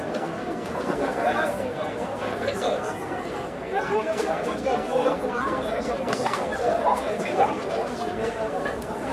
berlin, skalitzer straße: 1st may soundwalk (5) - the city, the country & me: 1st may soundwalk (5)
1st may soundwalk with udo noll
the city, the country & me: may 1, 2011